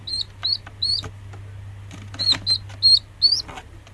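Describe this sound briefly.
Young chick peeping: short, high, falling cheeps in quick runs of two to four, over and over, with light taps and a couple of louder knocks between them. A low steady hum runs underneath.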